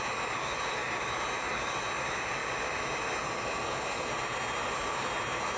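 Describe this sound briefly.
Electric heat gun on its high setting, a steady blowing rush with a faint whine, heating vinyl wrap on a metal grill bar so the stretched film relaxes and sets in place.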